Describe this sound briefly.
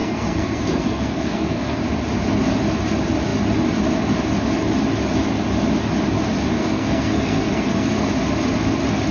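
Steady low mechanical rumble with a constant hiss, unbroken and unchanging.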